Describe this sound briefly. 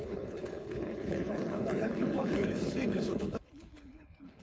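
Indistinct voices over steady outdoor noise.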